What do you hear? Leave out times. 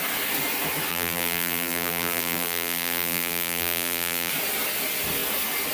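Dog grooming blow dryer running steadily, a loud rush of air as it is worked through a small dog's damp coat, the level wavering a little as the airflow moves.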